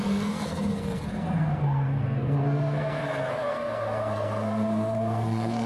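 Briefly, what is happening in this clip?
Audi Quattro rally car's turbocharged five-cylinder engine.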